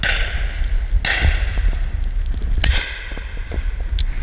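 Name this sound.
shotgun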